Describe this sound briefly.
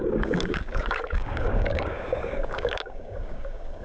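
Water gurgling and sloshing against a camera housing as it goes under water.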